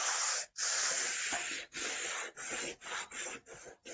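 Scouring sponge loaded with Autosol metal polish rubbed back and forth along a steel sword blade lying flat on a table, scrubbing off surface rust and dirt. About seven scrubbing strokes: long at first, then shorter and quicker toward the end.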